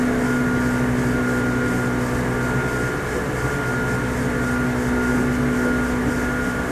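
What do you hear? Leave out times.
Meitetsu 6800 series electric train running.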